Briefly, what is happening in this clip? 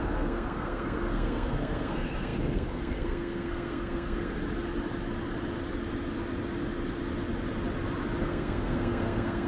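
Road traffic at a junction: cars driving past.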